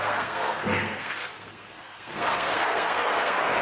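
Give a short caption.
A cloth being rubbed back and forth over a chalkboard to erase it: a rasping wiping sound made of quick strokes.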